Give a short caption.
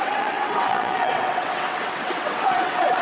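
Ice hockey game sound in a rink: a steady murmur of distant voices from the stands and the ice.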